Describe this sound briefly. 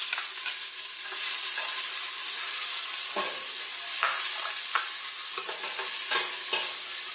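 Chopped onion sizzling in hot oil and ghee in a stainless steel pot as it is stirred with a spatula, with scattered clicks of the spatula against the pot.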